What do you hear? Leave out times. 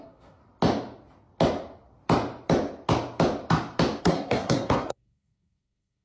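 A short burst of static-like noise.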